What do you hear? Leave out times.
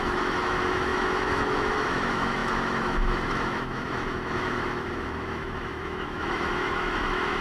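Romet Ogar Caffe 125's small single-cylinder four-stroke engine running on the move, its note drifting up and down with the throttle, under a loud steady hiss of wind and tyres on the wet road.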